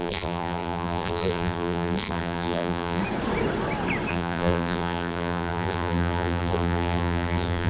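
Male lions feeding on a buffalo carcass: low tearing and chewing at the meat. Two sharp clicks like camera shutters come about a second and about two seconds in, small birds chirp faintly, and a low steady hum comes in about two-thirds through.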